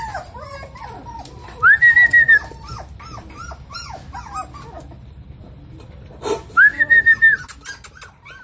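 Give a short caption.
German Shorthaired Pointer puppies whining and yelping.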